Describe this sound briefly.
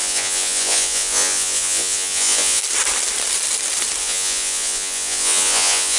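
Food sizzling as it cooks: a steady high hiss dotted with frequent small crackles and pops.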